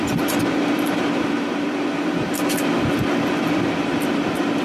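Light clicks and scrapes of a pry tool and fingers working the thin metal shield and plastic parts of a TI-84 graphing calculator, a few scattered ticks over a steady background hum.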